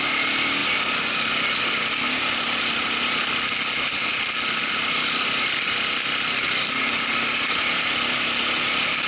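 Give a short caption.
Off-road vehicle engine running continuously on a dirt trail ride.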